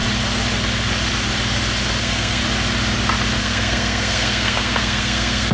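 Tilapia fillets frying in butter in a skillet, a steady sizzle over a low hum. A light click about two and a half seconds in and a sharper knock near the end, the loudest sound.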